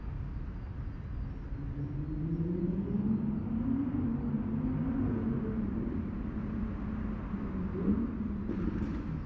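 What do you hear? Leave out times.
Steady rumble of road traffic.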